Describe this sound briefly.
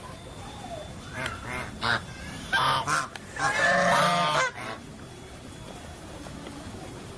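A flock of domestic waterfowl calling in four loud bouts of rapidly repeated calls, with quieter gaps between.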